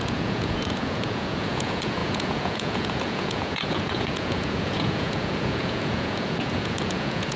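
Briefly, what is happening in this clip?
Small twig campfire crackling, with scattered sharp pops over a steady rushing background.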